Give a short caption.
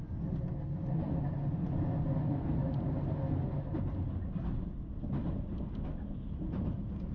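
Steady running noise inside a moving train car: a low, even rumble of the wheels on the track.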